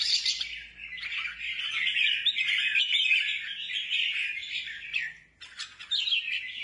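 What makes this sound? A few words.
bulbul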